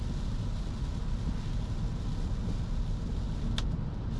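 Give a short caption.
Steady in-cabin drone of a 2009 Audi S5's V8 engine and its tyres on a wet road, cruising without revving.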